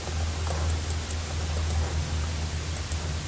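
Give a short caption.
A few faint computer mouse clicks over a low, steady hum.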